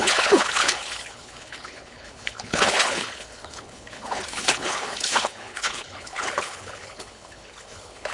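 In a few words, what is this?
water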